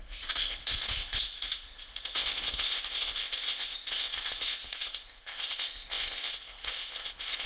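Airsoft gunfire: dense, irregular clicking and rattling in spells of a few seconds, with many sharp ticks throughout.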